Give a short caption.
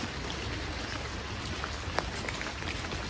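Steady rain: an even, dense hiss with sharp ticks of single drops scattered through it.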